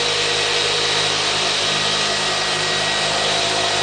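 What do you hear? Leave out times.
Corded Skil jigsaw cutting through the plastic top of a 55-gallon drum, its motor running steadily.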